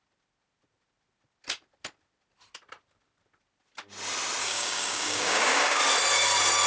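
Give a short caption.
A few light clicks and knocks as a timber batten is set against the fence of an Evolution sliding mitre saw.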